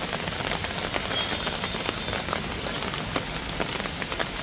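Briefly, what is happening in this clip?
Steady heavy rain falling on a street: an even hiss thick with the small ticks of individual drops.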